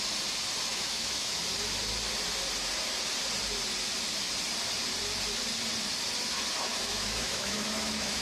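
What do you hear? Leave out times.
Daihatsu Sigra 1.2's four-cylinder engine idling steadily in Park, heard from inside the cabin.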